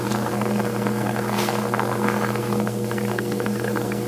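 Steady low hum of a running ceiling fan's motor, with a few faint clicks and a brief hiss about one and a half seconds in.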